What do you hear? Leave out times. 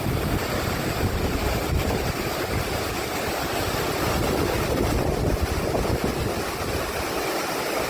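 Waterfall and rocky creek rushing steadily, with low, irregular buffeting on the microphone now and then.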